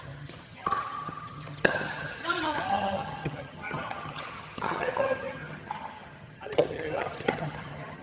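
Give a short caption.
Pickleball rallies.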